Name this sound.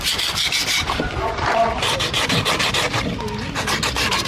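angle grinder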